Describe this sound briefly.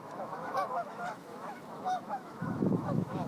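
A large flock of Canada geese honking continuously, many calls overlapping.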